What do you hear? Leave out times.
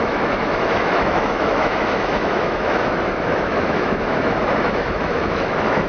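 New York City subway train running, heard from inside the car: a steady noise of the wheels on the track, with a few faint clicks.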